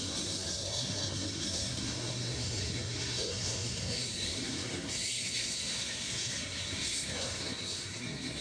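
Union Pacific coal train's hopper cars rolling past close by: a steady, loud rumble of steel wheels on the rails, with brief wheel squeals now and then. The locomotive horn cuts off just as it begins.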